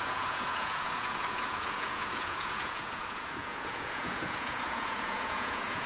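H0-scale model trains running on the layout's track: a steady whirring rumble of small metal wheels on rails with a thin, steady whine, and faint clicks as the wheels cross rail joints.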